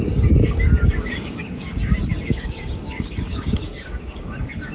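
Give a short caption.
Outdoor ambience.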